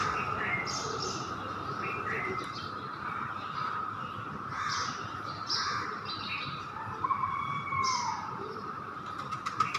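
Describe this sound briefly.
Birds calling and chirping, many short calls scattered throughout, over a steady high-pitched tone.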